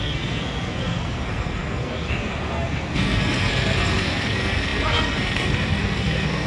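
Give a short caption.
Steady road traffic noise from passing motor vehicles.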